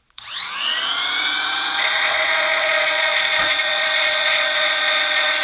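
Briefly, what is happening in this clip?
Electric die grinder with a mounted abrasive stone spinning up with a rising whine.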